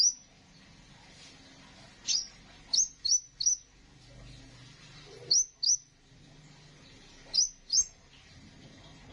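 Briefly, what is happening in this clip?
Crimson sunbird calling: sharp, high chirps, singly and in quick runs of two to four, repeated all through with short gaps.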